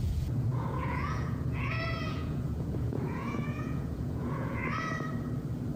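Domestic cat giving four short meows, spaced a second or more apart.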